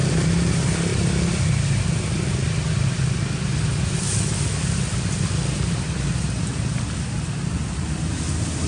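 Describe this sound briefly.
Steady low rumble of motor-vehicle engine noise, with a few short hissy patches.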